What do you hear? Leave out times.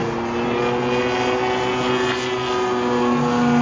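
Engine and propeller of a radio-controlled Extra 330 aerobatic model plane droning steadily in flight.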